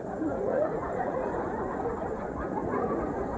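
Comedy-club audience laughing, a steady crowd laugh that holds at an even level for several seconds.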